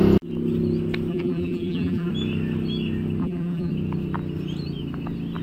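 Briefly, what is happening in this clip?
Birds chirping with short calls over a faint steady low hum.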